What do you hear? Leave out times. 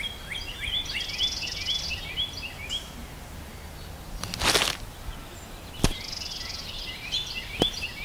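Outdoor ambience: a bird sings repeated phrases of quick downslurred high notes over a steady high note.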